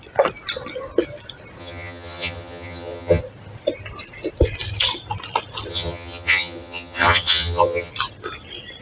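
Close-up eating sounds picked up by a clip-on microphone: fingers squishing rice and smoked pork on the plate, then wet chewing and mouth clicks in scattered short ticks, the loudest about four and a half to seven and a half seconds in.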